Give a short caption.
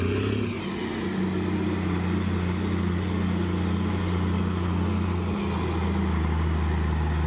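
Heavy diesel farm machinery running steadily while maize is chopped.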